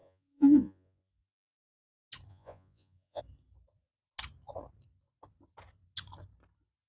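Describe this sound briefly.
A person chewing fried fish and fried rice.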